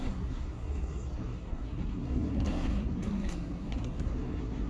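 Interior ride noise of an Alexander Dennis Enviro 200 single-deck bus on the move: a steady engine drone over low road rumble, with short rattles of the body and fittings over a bumpy road. About two seconds in, the engine note rises briefly and then settles back lower.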